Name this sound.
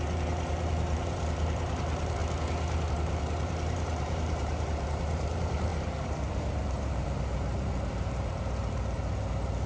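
diesel engine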